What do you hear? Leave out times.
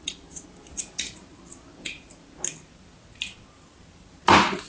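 Brittle translucent pieces cracking and snapping as fingers press them through the wire grid of a plastic vegetable dicer: a scatter of small crisp clicks.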